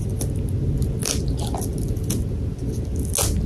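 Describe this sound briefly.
Dog biting at a chew held in a hand: scattered faint clicks and crunches.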